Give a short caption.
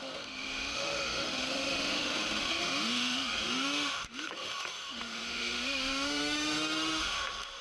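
Dirt bike engine being ridden along a trail, its pitch rising under throttle and dropping back again and again.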